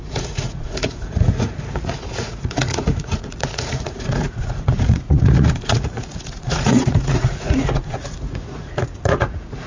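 Scissors cutting and scraping along packing tape on a cardboard box, with cardboard flaps and packing being handled and crinkling. There is a louder bump about halfway through and another a little later.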